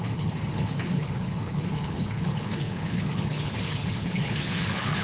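Whole chicken frying in hot oil in a pan: a steady sizzle that gets louder near the end.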